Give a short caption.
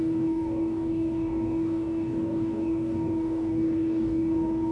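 A faint, steady hum: one even tone with fainter higher tones above it, unchanging throughout.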